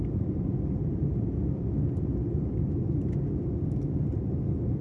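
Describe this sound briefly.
Steady, loud engine and airflow noise heard inside the cabin of an Airbus A320neo in flight after takeoff, a deep even rumble with no changes, with a few faint ticks.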